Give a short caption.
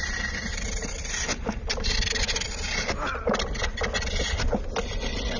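Steady scraping hiss of an ice rower's skate runners and pole tips gliding over clear lake ice, with faint irregular clicks.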